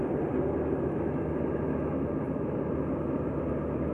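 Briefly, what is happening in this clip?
Kubota DC-35 combine harvester running steadily while harvesting rice, its diesel engine and threshing machinery making a dense mechanical drone that fades gradually as the machine moves away.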